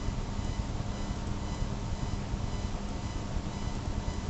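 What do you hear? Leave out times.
Steady background hiss from the recording microphone, with faint constant electrical tones mixed in. It is the room tone of a home screen-recording setup, with no distinct events.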